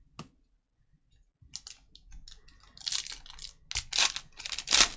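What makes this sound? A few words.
card pack wrapper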